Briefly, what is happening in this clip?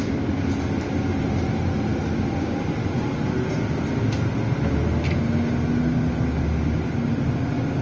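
Inside a CAIO E-Millennium battery-electric bus on the move: steady road and tyre rumble with a whine that rises and falls as the electric drive speeds up and slows. Occasional light clicks and rattles from the cabin fittings, with the air conditioning running.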